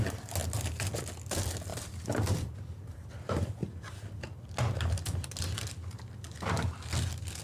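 Opening a trading-card hobby box: the card-stock lid handled and the sealed foil pack wrapper inside torn and crinkled open by hand, in short, irregular rustles.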